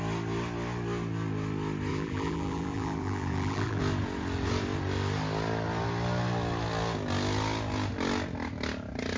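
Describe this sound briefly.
A snorkelled mud ATV's engine revving in repeated bursts, its pitch climbing and falling. The rider is off the machine wrestling it through deep mud water, so it is bogged down.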